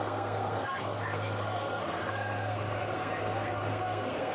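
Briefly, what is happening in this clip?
Turboprop airliner's engines and propellers at taxi power heard inside the cabin: a steady drone over a low propeller hum that throbs regularly in level.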